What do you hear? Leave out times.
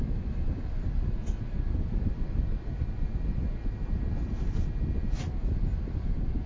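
Steady low rumble of an Airbus A350 airliner heard from inside the cabin: its Rolls-Royce Trent XWB engines and the airflow around the fuselage.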